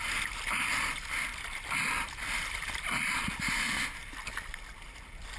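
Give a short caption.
Surfer paddling a surfboard by hand.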